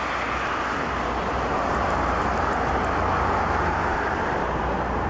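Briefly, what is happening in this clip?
Road traffic noise.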